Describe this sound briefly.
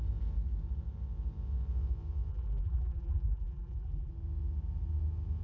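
Electromagnetic field from a coil heated in a running microwave oven, picked up and played through an amplifier: a loud, deep bass drone with steady humming tones above it.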